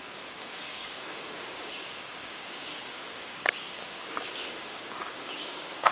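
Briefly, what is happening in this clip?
A hiker's footsteps on a forest dirt trail: a few sharp, scattered crunches of steps or small twigs snapping. Behind them, faint chirps and a steady high whine.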